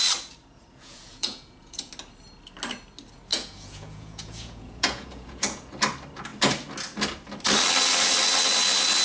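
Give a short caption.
Milwaukee M12 cordless electric ratchet running in short bursts as it spins bolts out of the radiator support.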